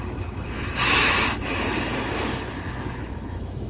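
A person's breath close to the microphone: one short, sharp exhale about a second in, trailing off into a softer breath out.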